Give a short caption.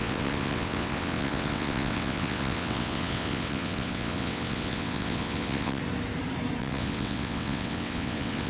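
QBBBJ-2000 edge trimming overlock machine running steadily as it sews a quilt edge: an even machine whir with a faint steady hum. The high hiss drops out briefly a few times.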